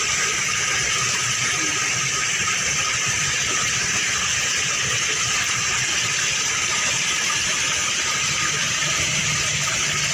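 Steady splashing and gushing of water from the many small spray jets aerating a fish pond.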